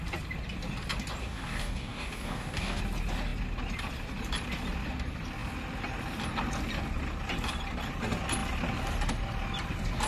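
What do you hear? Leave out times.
Loaded Tata truck's diesel engine running at low revs as it crawls over a railway level crossing, with the body and chassis clattering and rattling in many short clicks as the wheels go over the rails.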